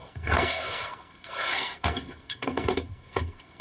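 A paintbrush is swished and knocked against a glass water jar: several sharp clinks and knocks, a quick run of them near the end, with two short swishes early on.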